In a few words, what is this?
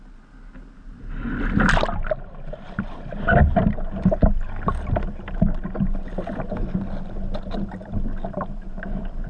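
kayak capsize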